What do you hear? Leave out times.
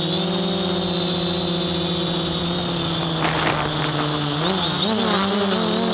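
Quadcopter's electric motors and propellers buzzing, heard from a camera mounted on the craft. The pitch keeps rising and falling as the throttle changes, over a thin steady high whine.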